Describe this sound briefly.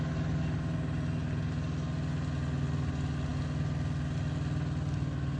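Shibaura SL1743 compact tractor's diesel engine running steadily while its rear rotary tiller churns through the soil.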